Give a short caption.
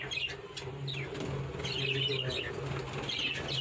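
Budgerigars chattering in quick bursts of high chirps and warbles, with wings fluttering.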